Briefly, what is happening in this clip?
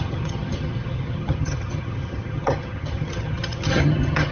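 Sharp knocks and clicks of ceramic cups and a bowl being moved and set down on a countertop.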